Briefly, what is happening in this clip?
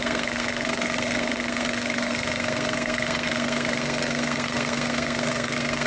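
A small machine motor running steadily with a fast mechanical rattle and hum.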